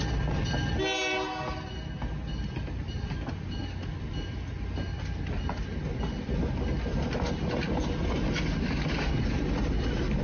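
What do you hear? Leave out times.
Passenger coaches rolling past close by, their wheels clicking and clattering over the rail joints.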